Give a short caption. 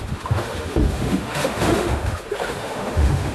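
Wind gusting across the microphone, with choppy water against a boat's hull, in uneven rumbling gusts and a few light knocks.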